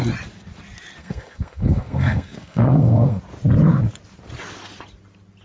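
Dog growling in about six short bursts as it bites at a blanket.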